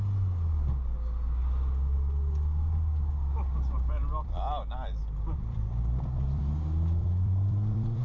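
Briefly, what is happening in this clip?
Turbocharged Peugeot 205 Dimma engine heard from inside the cabin while driving.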